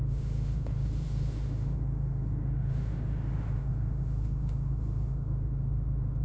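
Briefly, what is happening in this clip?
Steady low rumble of a running car heard from inside its cabin.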